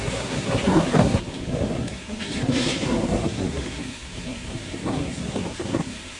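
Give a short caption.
Wind buffeting the microphone in uneven gusts, with a few light clicks and knocks.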